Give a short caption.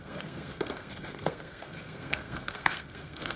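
Packaging and small glass jars being handled during an unboxing: irregular taps, clicks and crinkling, with a few sharper knocks.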